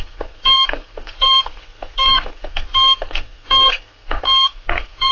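Hospital patient monitor beeping steadily: a short, high beep about every three-quarters of a second. Soft footsteps fall between the beeps.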